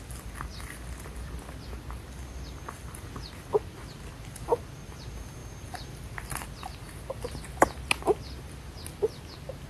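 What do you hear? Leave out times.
Scattered short, faint animal calls and small clicks.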